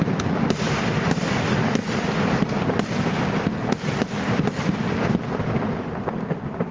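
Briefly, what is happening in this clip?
Fireworks finale: a continuous barrage of aerial shell bursts, dozens of sharp bangs over dense crackling.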